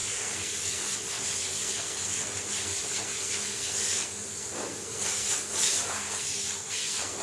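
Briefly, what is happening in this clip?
Underwater treadmill running: a steady hum and hiss of its machinery and moving water, with water sloshing as a dog walks through it.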